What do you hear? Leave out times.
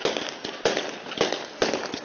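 Fireworks going off: a dense, rapid run of cracks and pops over a steady hiss.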